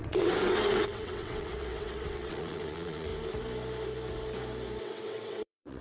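Electric mixer-grinder grinding chopped onion and garlic into paste. The motor runs steadily, louder and noisier for its first half-second or so, then cuts off suddenly near the end.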